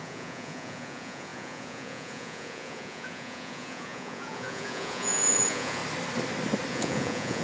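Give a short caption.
City traffic and the tour bus's engine heard from its open top deck, a steady low hum.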